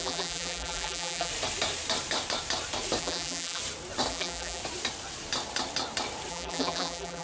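Noodles and greens stir-frying in a wok: a steady sizzle, with a metal ladle repeatedly clanking and scraping against the wok as the food is tossed.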